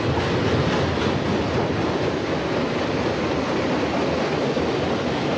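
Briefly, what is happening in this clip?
Freight cars of a passing mixed freight train rolling by at close range: steady noise of steel wheels on the rails, with occasional faint wheel clicks.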